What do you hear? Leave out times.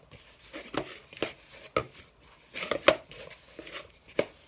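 Hand mixing and kneading soft dumpling dough in a plastic bowl.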